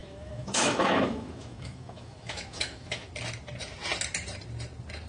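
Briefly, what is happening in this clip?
Handling noises.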